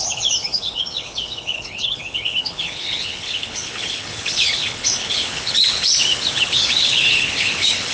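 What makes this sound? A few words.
owl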